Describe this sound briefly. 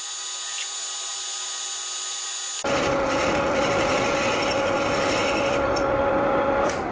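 Metal lathe turning a motorcycle wheel hub while a boring bar cuts the welded aluminium of the bearing housing: a steady high scraping cut.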